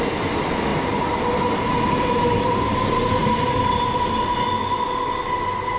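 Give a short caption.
EMU local train running alongside the platform: a steady rumble of wheels on rails with an electric motor whine that rises slowly in pitch as the train picks up speed.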